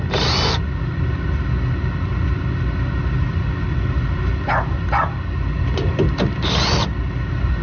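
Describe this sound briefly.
Cordless impact driver running in a few short bursts as it backs out the sheet-metal screws on a rooftop-style gas pack's access panel, with light clicks and clanks of the metal panel being handled between runs.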